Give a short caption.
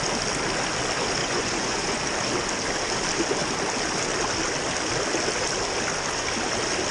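Water of a shallow, rocky stream rushing over rocks in a riffle.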